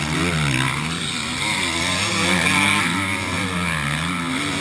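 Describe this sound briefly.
Motocross bike engines racing on a dirt track, their pitch rising and falling again and again as the riders rev and back off the throttle.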